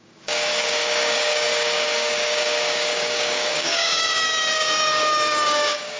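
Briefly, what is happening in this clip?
Drill press boring through a steel cleaver blank: a loud, steady cutting noise with a drone from the machine, and a screeching bit whose pitch slides downward over and over. The noise breaks off briefly several times as the feed eases. A couple of sharp clicks come shortly before the drilling starts.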